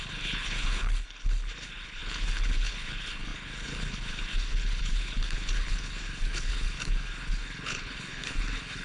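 Enduro motorcycle engine running under changing throttle, heard from on board the bike, with knocks and rattles from riding over a rough dirt trail. About a second in there is a loud knock, and the engine drops away for a moment before picking up again.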